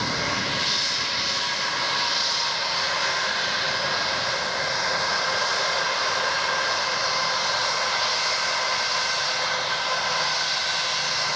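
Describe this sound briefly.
Boeing 787 landing: a low rumble of touchdown and rollout under jet engines whining.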